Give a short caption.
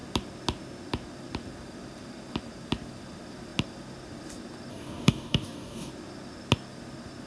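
Sharp taps on an iPad's glass touchscreen as equations are handwritten.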